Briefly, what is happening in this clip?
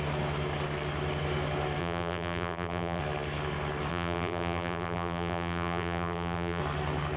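Police helicopter flying very low overhead, its rotor and engine noise loud and steady.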